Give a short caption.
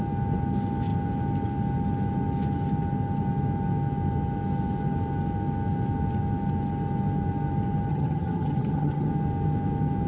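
DJI Phantom 2 quadcopter's motors and propellers running at a steady, unchanging whine in flight, picked up by the GoPro mounted on the drone, over a low rumbling noise.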